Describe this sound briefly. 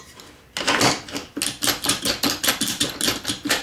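A wooden fence and MDF board being handled and fitted on a wooden workbench. First a few knocks.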